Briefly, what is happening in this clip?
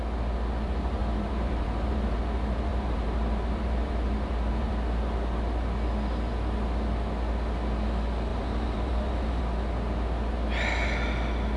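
A steady low rumbling noise with a faint hum.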